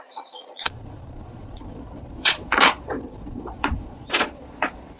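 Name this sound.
metal parts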